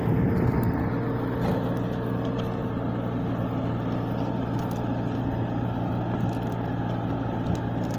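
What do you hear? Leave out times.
Captain 28 HP compact tractor's diesel engine running steadily under load while pulling a disc plough through the soil.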